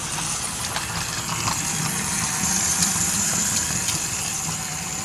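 Small electric motor of a Faller Car System model delivery truck whirring as it drives along the layout road, over a steady low hum. The whir grows a little louder around the middle, with a few faint ticks.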